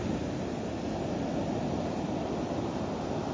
Soundscapes > Nature
The Sea on a Winter Night
Recorded on the 22nd November 2025 at Bowleaze Cove in Weymouth, Dorset. Captured with a Google Pixel phone.